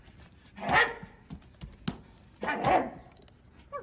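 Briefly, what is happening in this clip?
Barkley.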